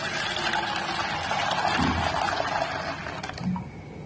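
Hot milk tea poured in a stream from a steel saucepan into a steel bowl to froth it: a steady splashing pour that stops a little after three seconds in, followed by a couple of faint knocks.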